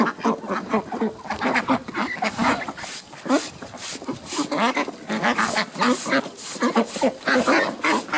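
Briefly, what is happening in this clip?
A flock of domestic ducks quacking continuously in many short, overlapping calls as they crowd round to be fed.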